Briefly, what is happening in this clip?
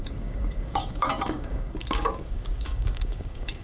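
Sparse, sharp light clicks and clinks at irregular intervals.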